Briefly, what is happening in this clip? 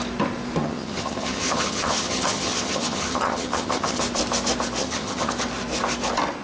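Quick, repeated rubbing and scraping strokes as old white heat-sink paste is cleaned off.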